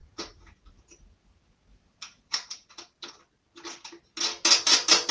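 Small metallic clicks and taps as the fuel tank's mounting nut is fitted on a BSA Bantam D7, ending in a quick, even run of loud clicks, about six or seven a second.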